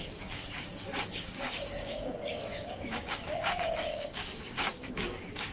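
A young, tender ash gourd being cut on a boti, a curved floor-mounted blade: a run of short, crisp cutting and scraping strokes as the gourd is pushed through the blade. Birds call in the background.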